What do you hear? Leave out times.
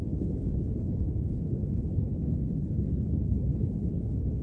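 Steady "padded" white noise: white noise muffled so that the high end is cut away, leaving a deep, even rush with no hiss and no changes.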